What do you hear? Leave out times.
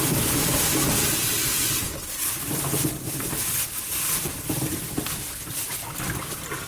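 Oysters being handled and shucked with a knife: scattered clicks and scrapes of shell and blade, with a plastic bag rustling.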